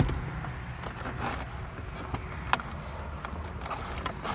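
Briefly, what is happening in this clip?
Hard plastic clicks and knocks of dashboard trim and wiring connectors being handled as the radio and climate-control fascia is worked free.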